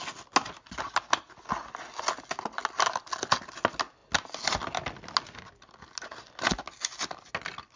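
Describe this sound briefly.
Clear plastic blister pack of a diecast toy car being crinkled and torn open by hand.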